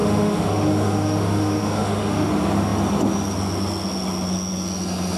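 Heavy diesel truck engine running steadily at low revs, a deep even hum, with one short knock about three seconds in.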